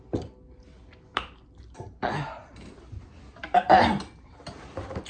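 A few sharp clicks, then short rustling bursts of paper being handled, the loudest about four seconds in as a paper towel roll is handled.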